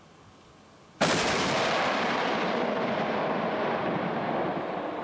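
AMOS 120 mm twin-barrel mortar turret firing: a sudden loud blast about a second in, followed by a long rumbling noise that slowly fades over about four seconds.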